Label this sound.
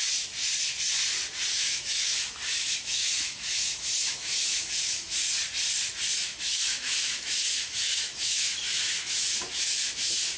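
broom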